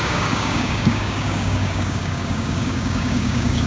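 Road traffic: a steady motor-vehicle rumble that builds louder near the end, as a vehicle draws closer.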